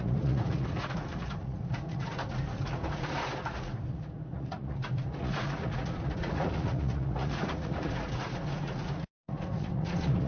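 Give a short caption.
Inside a Peugeot 205 1.9 rally car at speed on a stage: its 1.9-litre four-cylinder engine is working hard under a constant crackling and rattling of road noise and stones hitting the body.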